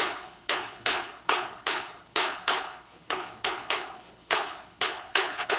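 Chalk striking and scratching on a chalkboard as characters are written: a short sharp tap at each stroke, about two or three a second at an uneven pace, each fading quickly.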